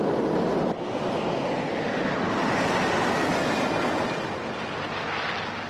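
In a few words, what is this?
truck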